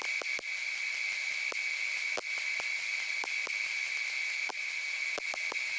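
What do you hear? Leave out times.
Hobart Handler 135 MIG welder arc on thin sheet steel: a steady hiss broken by many irregular sharp pops and crackles of spatter. The welder is laying short tacks to build up weld across a rusted-through hole.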